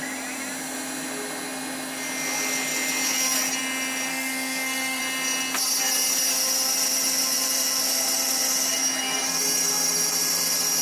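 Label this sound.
CNC router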